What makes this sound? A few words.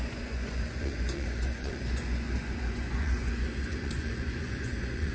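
wind noise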